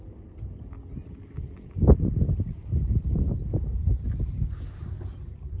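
Wind buffeting the microphone: a low, uneven rumble in gusts, growing much stronger about two seconds in.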